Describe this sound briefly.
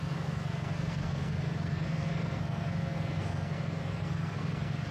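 A steady low engine drone.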